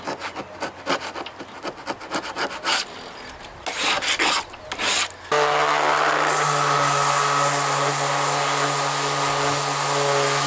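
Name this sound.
orbital sander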